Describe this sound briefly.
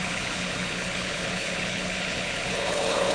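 2x72 belt grinder running with an AEBL steel knife blank pressed against the abrasive belt, grinding the blade's profile to shape. A steady grinding noise that changes abruptly in level and pitch several times.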